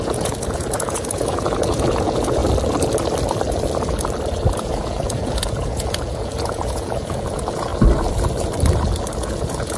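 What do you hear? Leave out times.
Rice boiling hard in jaggery water in a large metal pot over a wood fire.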